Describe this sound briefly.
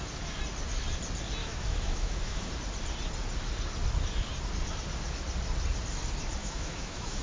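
Bush ambience: a steady low rumble with insects trilling faintly and a few bird chirps.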